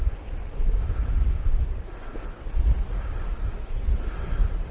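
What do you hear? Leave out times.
Wind buffeting the microphone: an uneven low rumble that swells and drops irregularly, with faint outdoor noise above it.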